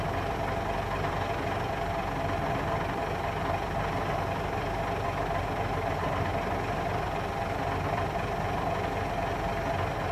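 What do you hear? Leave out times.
Diesel engine of a railway engineering train idling steadily, a constant drone with a steady hum above it.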